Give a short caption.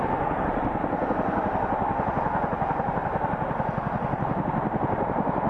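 CH-47 Chinook tandem-rotor helicopter flying low and slow, its twin rotors giving a loud, steady, rapid blade chop.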